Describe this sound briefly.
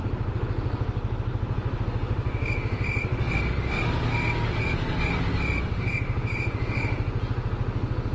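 Yamaha scooter's single-cylinder engine idling steadily with a fast, even pulse.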